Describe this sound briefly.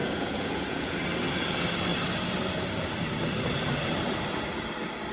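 Electric-locomotive-hauled double-deck regional train passing.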